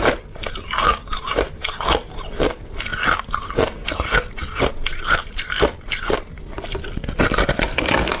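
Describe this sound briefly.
Biting into and chewing a frozen mound of crushed ice: a continuous run of rapid, crisp crunches.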